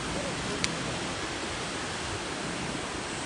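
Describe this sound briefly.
Steady rushing of a mountain river and its small waterfall.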